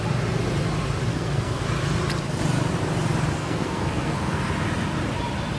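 A steady low motor hum, with a short sharp click near the end.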